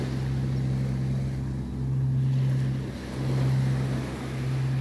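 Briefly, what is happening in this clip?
Small waves washing and surging over rocks and sand at the shoreline, over a steady low motor hum.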